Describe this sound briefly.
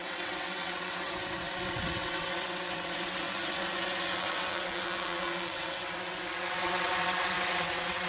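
Propellers of two small DJI quadcopter drones, a Mavic Mini and a Mavic 2 Zoom, hovering.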